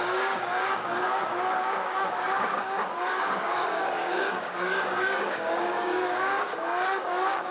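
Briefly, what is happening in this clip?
Drift car's engine held at high revs, its pitch rising and falling in repeated surges, over the noise of the rear tyres spinning and screeching as the car slides sideways.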